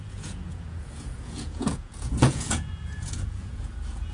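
A few short metallic knocks and clinks as a small bench vise holding a coin is handled and shifted on the workbench, the loudest about halfway through, over a steady low rumble.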